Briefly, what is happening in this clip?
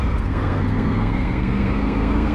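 Triumph adventure motorcycle engine pulling hard on a gravel track.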